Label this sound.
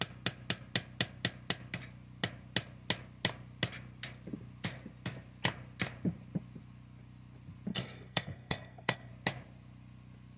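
hammer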